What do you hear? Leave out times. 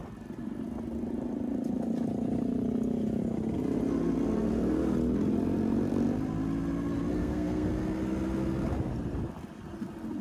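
Motorcycles running on the road, with wind rushing over the microphone.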